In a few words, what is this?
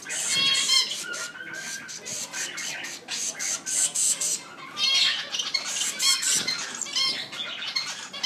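finch chicks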